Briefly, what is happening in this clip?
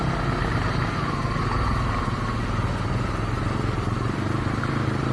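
Honda Rancher ATV's single-cylinder engine running at low speed through mud and standing water.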